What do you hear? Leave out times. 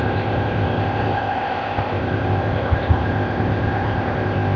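Steady mechanical hum with an even hiss: a low drone and a faint, thin higher whine that holds pitch.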